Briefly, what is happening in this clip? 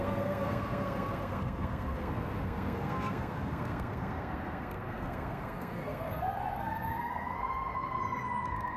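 Fire engine siren wailing: it repeatedly rises quickly in pitch.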